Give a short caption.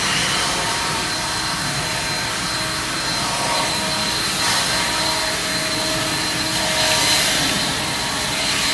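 Handheld leaf blower running steadily, with a high, even whine over a rushing blast of air, as it blows dry leaves across a yard.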